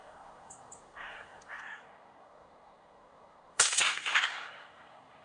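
A hooded crow caws twice, briefly, about a second in. Then a single sharp, loud shot from a .22 Magnum (.22 WMR) Ruger 77/22 rifle comes near four seconds in, with an echo that dies away over about a second.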